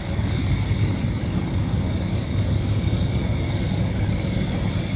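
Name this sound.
airliner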